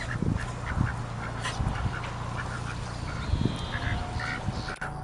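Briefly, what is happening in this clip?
Ducks quacking, many short calls in quick succession, with a few low thumps.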